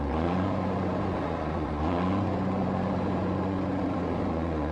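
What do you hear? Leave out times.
Diesel engine of a cabover semi truck running with a low rumble.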